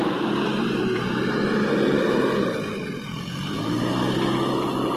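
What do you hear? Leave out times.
JCB 3DX backhoe loader's diesel engine working under load as the front loader bucket pushes soil.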